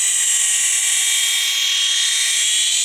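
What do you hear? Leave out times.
Small RC helicopter hovering: a steady, high-pitched whine from its motor and rotor, with a slight waver in pitch.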